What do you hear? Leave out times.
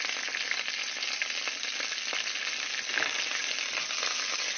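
Dried red chiles, tomato, onion and garlic sizzling as they brown in a little hot oil in a nonstick frying pan.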